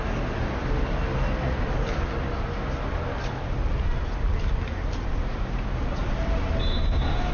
Sint-Jans-Molenbeek, Belgium - Avenue Roovere
Just behind the building the sounds of the 'carrefour' are dimmed, easier to hear the quiet presence of people walking by.